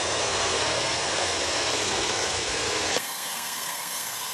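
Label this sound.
waterfall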